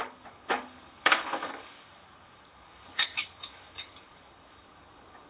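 Hand tools clinking and tapping on the steel drive shaft and gear of a lawn mower's self-propel transmission while a retaining clip is fitted: sharp metallic clinks, a burst about a second in and another about three seconds in.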